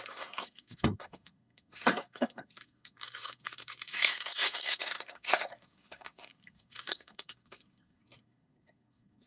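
Cardboard box lid opening with a sharp snap, then a foil card-pack wrapper being torn open and crinkled by hand, with the longest, loudest tearing about three to five seconds in and scattered crinkles after.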